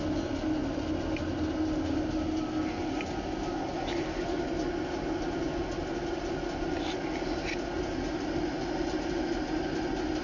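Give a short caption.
Waste oil furnace burning at high heat, a continuous low rumble and hum from its burner, with a few faint ticks now and then.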